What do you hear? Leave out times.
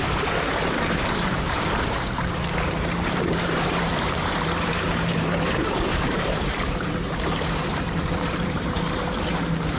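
Sea water washing against the rocks of a breakwater, with the steady low hum of a boat engine out on the water. A few brief knocks stand out along the way.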